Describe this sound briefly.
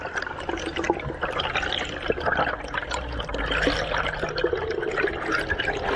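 Underwater sound of rushing water and bubbles.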